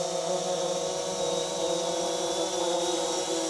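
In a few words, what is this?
drone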